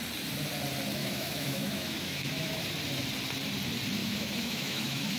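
Outdoor city ambience: a steady hum of traffic with the faint voices of a crowd in the distance.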